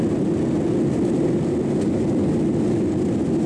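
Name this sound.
airliner cabin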